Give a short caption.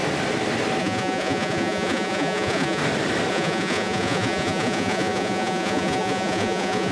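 24-series sleeper coaches of the Hokutosei rolling past as the train pulls out, a steady running noise with one faint steady tone, slowly fading.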